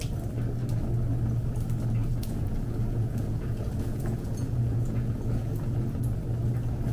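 Fire burning: a steady low rumble with scattered sharp crackles and pops every second or so.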